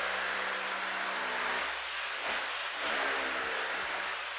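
Power tool cutting a trench in a concrete floor: its motor whine runs under a hissing grind, the pitch dipping and recovering twice as the load changes.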